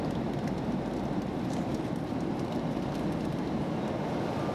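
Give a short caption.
Steady cabin noise inside a Boeing 767-300 airliner in flight: the engines and the rush of air past the fuselage make an even, unbroken drone.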